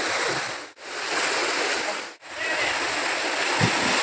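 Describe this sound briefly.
Mountain stream cascading over rocks into a pool: a steady rush of water, broken by three short drops to silence.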